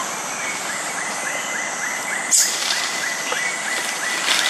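Outdoor background noise with a thin chirping call repeating about four times a second, one sharp click about halfway through, and a few brief crackles near the end.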